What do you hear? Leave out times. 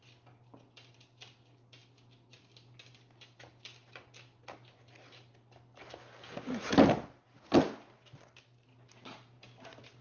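A kitten moving about inside a cardboard cat-food box: scattered light scratching, rustling and tapping of cardboard, with two loud bumps of the box late on.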